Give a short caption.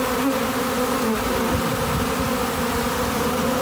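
A swarm of honeybees buzzing: a steady drone of many wings, with single bees now and then flying close past, their hum briefly rising and falling in pitch.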